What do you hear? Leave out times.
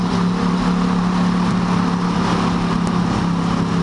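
Yamaha R1 inline-four engine running through Yoshimura R77 exhaust cans with the baffles out, ridden inside a road tunnel. The engine note shifts up and down in steps with throttle.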